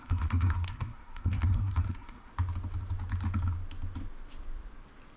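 Typing on a computer keyboard: a run of key clicks as a web address is entered, under a low hum that comes and goes three times.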